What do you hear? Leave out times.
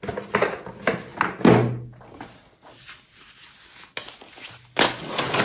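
Rustling and crinkling of a kraft-paper shopping bag as items are taken out, cloth tea towels being shaken open, and light knocks as things are set down on a tabletop.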